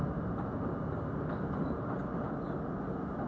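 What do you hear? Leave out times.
R32 subway car running steadily over the Williamsburg Bridge tracks, a continuous rumble of wheels on rail heard through the open front railfan window.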